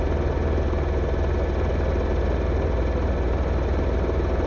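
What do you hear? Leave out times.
Helicopter in flight: a loud, steady drone of rotor and engine with a few constant whining tones above it.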